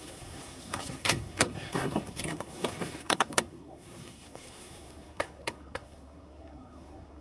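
A run of sharp clicks and knocks in three short clusters, like switch and handling clicks, over a low steady hum, with faint rising-and-falling squeaks in the last couple of seconds.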